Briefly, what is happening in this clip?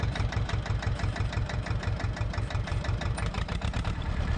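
SAME tractor's diesel engine running steadily under the driver as the tractor drives, with a fast, even exhaust beat.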